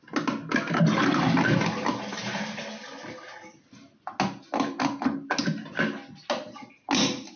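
Water splashing and sloshing in a toilet cistern for a few seconds, fading away, then a quick string of sharp plastic clicks and knocks as the fill valve's cap is twisted loose.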